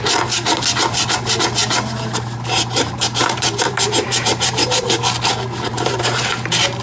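Hand sanding the coated surface of a ceramic cup with a flexible foam-backed Crystalac sanding sheet. Quick rhythmic rubbing strokes come about four a second, easing briefly around one and a half to two and a half seconds in.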